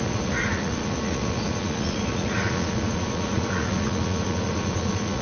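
A cricket chirping on and on, a high fast-pulsing trill, over a low steady hum.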